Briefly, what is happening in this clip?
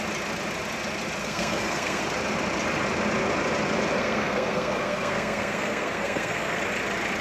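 A tractor engine running steadily, with dense, even machine noise and no break.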